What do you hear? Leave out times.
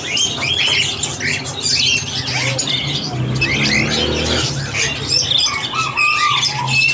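A dense chorus of many caged birds, small parrots such as cockatiels among them, chirping and calling over one another without pause, with a low steady hum underneath.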